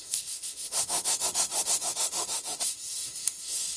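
Pen tip scratching across paper in rapid short strokes, about eight a second, for a couple of seconds.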